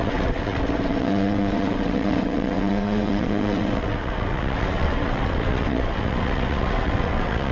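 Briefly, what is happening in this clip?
KTM 125 EXC's two-stroke single-cylinder engine pulling through the gears on the road.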